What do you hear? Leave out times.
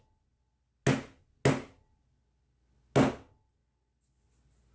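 Tack hammer striking wet acrylic paint on a hard painting panel.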